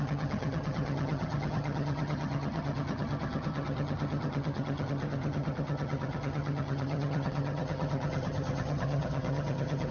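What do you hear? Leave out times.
1948 Field Marshall Series 2 tractor's single-cylinder two-stroke diesel engine running, its exhaust popping in a rapid, steady beat.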